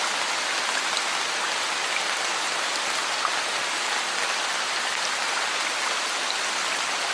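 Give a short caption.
Steady heavy rain, an even hiss with scattered sharper drop hits.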